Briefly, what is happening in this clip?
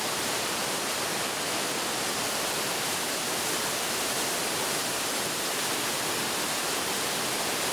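Rushing whitewater from a river running high over falls and rapids, a steady loud wash of water noise.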